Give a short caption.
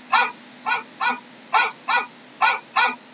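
A dog barking repeatedly.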